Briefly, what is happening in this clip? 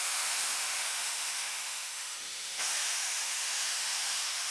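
Reading 4-8-4 steam locomotive No. 2102 pulling away slowly with its cylinder cocks open, blowing a continuous hiss of steam.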